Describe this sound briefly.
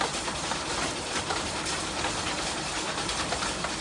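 Narrow-gauge railway train running, heard from aboard: a steady rumble of wheels on the track with frequent irregular clicks and rattles from the rail joints and carriage.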